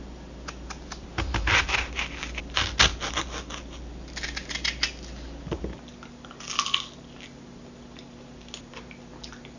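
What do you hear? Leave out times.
A knife peeling and slicing a large, firm peach.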